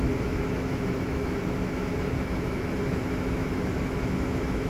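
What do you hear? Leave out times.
Steady hum and low rumble of an idling car, heard from inside it, with a constant drone that does not change.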